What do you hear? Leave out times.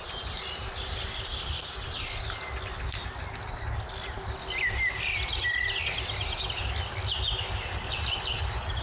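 Wind rumbling on the microphone, with small birds singing short warbling and chirping phrases now and then.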